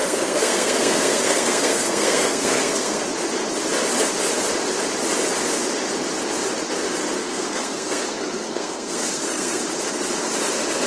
Sound effects > Natural elements and explosions
gusts on plastic net 2
Gusts on plastic net. A plastic net is set in a appropriated place under a stong wind during low tide.
wind, weather, storm, net, Villard, plastic, effect, windy, gust, field-recording, gusts, gale, natural